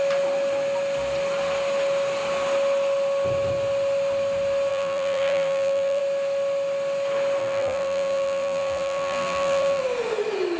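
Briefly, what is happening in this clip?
Black & Decker BXVC30XTDE 1600 W wet/dry shop vacuum running with a steady whine while vacuuming.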